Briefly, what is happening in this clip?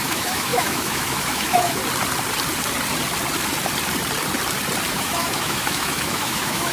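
Steady splashing and trickling of water streaming down into a swimming pool, with a few sharper splashes as a swimmer moves through it.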